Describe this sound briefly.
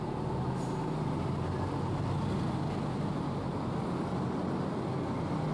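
Busy street traffic: motorcycles and city buses running and passing.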